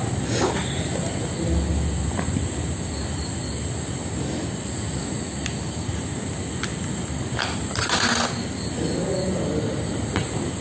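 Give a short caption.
Light plastic clicks from a Canon Speedlite 600EX II-RT flash being handled, its battery compartment opened and AA batteries loaded.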